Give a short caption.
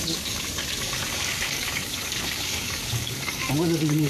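Steady hiss with fine crackling from open wood-fired cooking hearths, pots of greens simmering on them.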